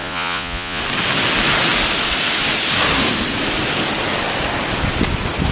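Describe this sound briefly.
Rough sea surf breaking and washing over a pebble beach in waves that swell and ebb, with wind buffeting the microphone.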